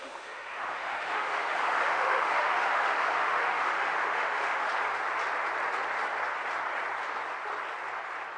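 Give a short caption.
Congregation applauding.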